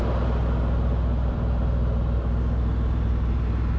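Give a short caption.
Pickup truck's engine and road noise heard from inside the cab while driving, a steady low drone.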